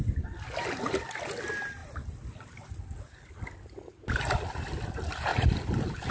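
Shallow sea water sloshing and splashing around legs as people wade through it, with wind rumbling on the microphone; louder from a sudden break about four seconds in.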